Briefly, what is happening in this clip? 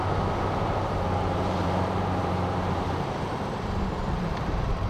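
Heavy diesel earthmoving machinery running steadily.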